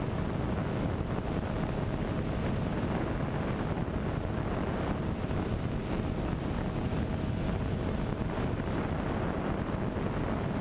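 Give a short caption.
Cheetah light aircraft's engine and propeller running steadily in cruise, under heavy wind rushing over an outside-mounted microphone. A faint steady tone holds above the noise.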